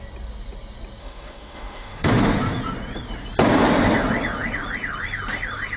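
Two loud sharp bangs about a second and a half apart, the second fading more slowly, then a car alarm warbling, its pitch rising and falling about three times a second.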